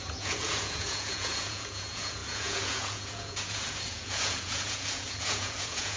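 Clear plastic packaging bag crinkling and rustling as it is unwrapped and handled, with a few sharper crackles.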